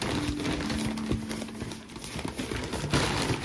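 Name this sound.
paper wrapping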